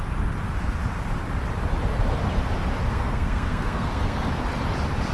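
Distant jet aircraft engine noise, a steady rumble and hiss. Just at the end, a radio transmission cuts in abruptly.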